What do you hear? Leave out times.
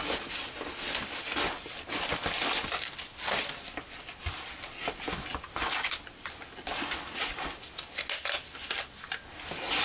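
Cordless power tools being packed into a soft fabric tool bag: the bag's fabric rustles and scrapes in irregular bursts, with occasional sharp knocks of the hard plastic tools.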